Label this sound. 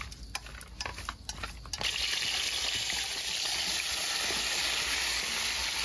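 frying food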